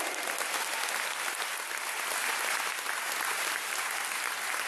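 Audience applauding in a theater: a dense spatter of handclaps that eases slightly just after the start, then holds steady.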